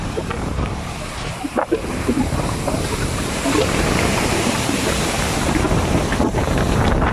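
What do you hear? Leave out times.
Strong wind buffeting the phone's microphone over rough surf churning and breaking around the wooden pier's pilings.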